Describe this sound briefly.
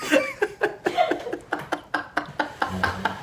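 Two men in a fit of laughter that breaks out suddenly and runs on in quick, repeated bursts of laughs without words.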